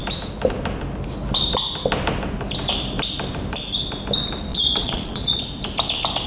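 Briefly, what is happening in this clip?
Marker pen writing on a whiteboard.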